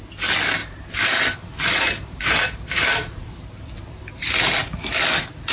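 A Victorinox Grand Maitre santoku's edge is drawn lightly through the scratchy side of a Scotch-Brite scouring pad. There are about eight short scratchy strokes, with a pause of about a second midway. The rough pad grabs and deforms the burr left on the soft-steel edge after sharpening.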